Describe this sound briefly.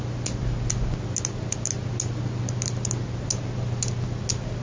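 Small neodymium magnet balls clicking as they snap together, pressed by hand onto a magnetic-ball sheet.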